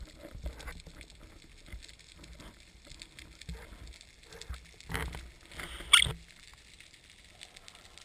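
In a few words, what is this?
water splashing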